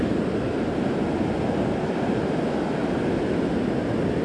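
Steady rush of water churning through a concrete drop in an irrigation canal.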